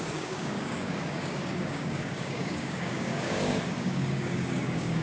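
Steady low rumble and hiss of motor vehicle noise.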